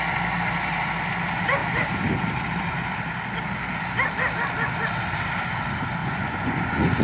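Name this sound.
combine harvester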